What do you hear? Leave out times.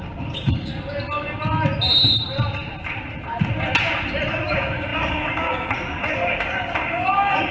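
Basketball bouncing on a hardwood gym court amid players' and spectators' voices, all echoing in the gym.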